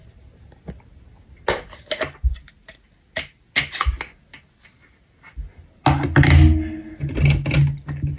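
Clicks and knocks of a plastic Stampin' Up! ink pad case being opened and handled on a tabletop, with one louder thunk about two-thirds of the way in.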